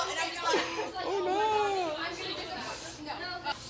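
Young people's voices chattering in a large hall, with one drawn-out vocal sound a little over a second in.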